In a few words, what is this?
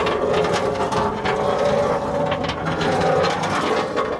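ratchet wrench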